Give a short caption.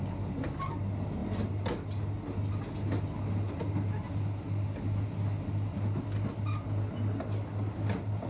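Running sound of a KiHa 85 series diesel railcar heard from on board: a steady rumble of wheels on rail with scattered clicks from rail joints.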